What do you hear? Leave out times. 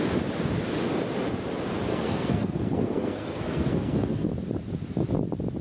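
Sea waves breaking and washing up a sandy beach, with wind buffeting the microphone.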